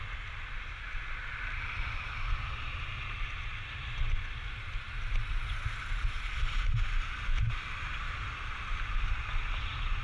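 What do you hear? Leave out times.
Wind buffeting the microphone of an action camera on a moving vehicle, a steady low rumble under a steady hiss of tyres on the road.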